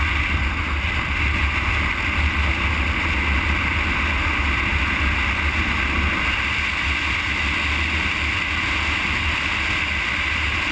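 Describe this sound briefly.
Steady rushing wind and road noise on the microphone of a camera moving along an asphalt road, with a low rumble underneath and no change in pace.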